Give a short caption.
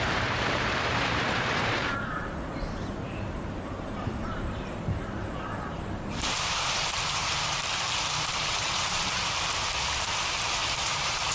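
Steady rain falling, with many small dripping ticks.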